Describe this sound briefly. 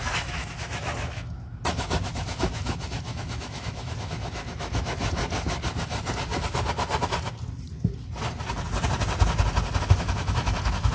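Bristle brush scrubbing a foam-lathered canvas sneaker in fast back-and-forth strokes.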